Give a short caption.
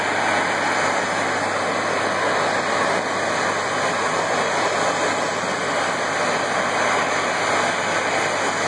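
Steady mix of engine noise and rushing water: an Airbus A320's jet engines running at taxi power, the pumps of airport fire trucks, and water jets spraying in a water-salute arch. A low hum runs under an even noise with no breaks.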